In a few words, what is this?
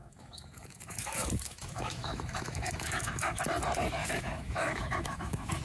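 dog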